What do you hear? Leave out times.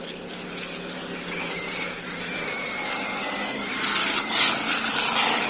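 Offshore racing powerboats running flat out past the shore, their engines a heavy drone with a gliding high whine.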